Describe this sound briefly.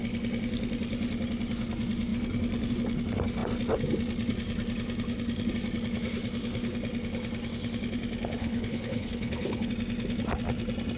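Boat engine idling steadily.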